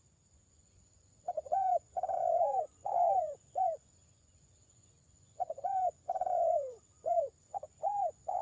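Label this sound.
dove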